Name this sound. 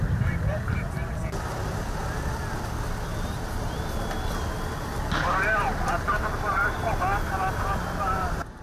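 bang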